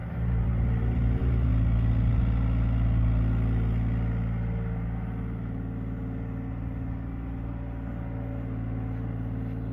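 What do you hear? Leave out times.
Diesel engine of a Hyundai R35Z-9 mini excavator running steadily while the machine digs a trench and lifts out soil.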